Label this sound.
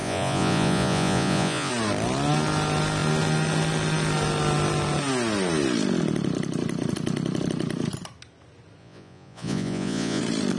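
brush cutter engine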